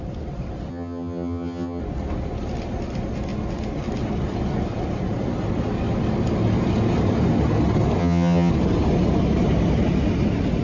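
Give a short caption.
Train running on the rails.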